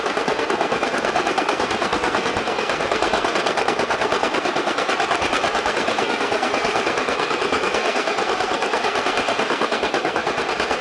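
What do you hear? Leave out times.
Kaman K-MAX heavy-lift helicopter's intermeshing twin rotors, a loud, rapid, steady chop of blade beats.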